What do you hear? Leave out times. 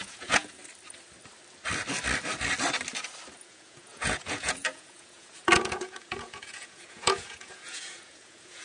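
Hand saw cutting through green bamboo poles in repeated spells of quick back-and-forth strokes, with short pauses between cuts and a few knocks of bamboo in between.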